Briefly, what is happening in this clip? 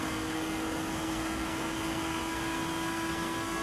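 Sports-prototype race car engine heard from inside the cockpit at full throttle.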